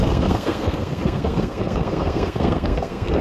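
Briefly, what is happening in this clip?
Strong gusty wind buffeting the microphone, over storm-driven lake waves surging against and washing over a concrete seawall.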